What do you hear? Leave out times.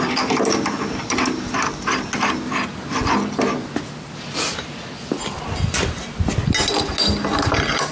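Scattered clicks and knocks of metal parts and tools being handled.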